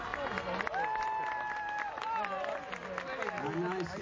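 Crowd clapping and cheering, with many separate claps throughout and one long held cheer about a second in.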